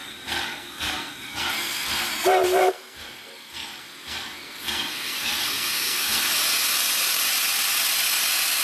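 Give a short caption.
2-8-0 Consolidation steam locomotive, No. 93.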